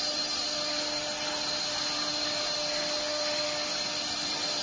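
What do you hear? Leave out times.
Three-spindle CNC wood router cutting a wooden door panel: the spindle motors give a steady high whine over the noise of the bits cutting wood.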